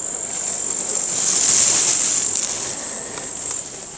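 Insects chirring steadily in a thin, high pitch. A soft hiss swells in the middle and fades again.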